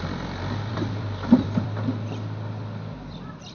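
Mahindra Yuvo 575 DI tractor's diesel engine running steadily and fading away as the tractor drives off, dying out about three-quarters of the way through. A few short, sharp sounds come about one and a half seconds in.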